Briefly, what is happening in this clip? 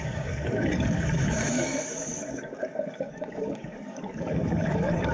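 Scuba diver's breathing heard underwater.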